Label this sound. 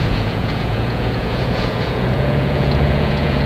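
car interior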